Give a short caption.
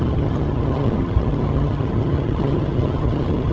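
Steady road noise heard inside a car's cabin at highway speed: a low, even rumble of tyres and engine.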